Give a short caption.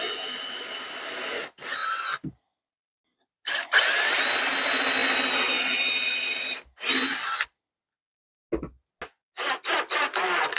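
Cordless drill driving screws into wood.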